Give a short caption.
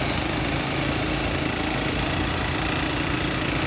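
ATV (quad bike) engines running steadily, with an even drone and no revving.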